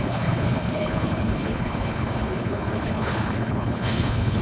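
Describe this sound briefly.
Kintetsu electric commuter train pulling out of the station, its motors whining steadily and a lower whine rising in pitch as it gathers speed. Wheel rumble and a few sharp knocks run under it.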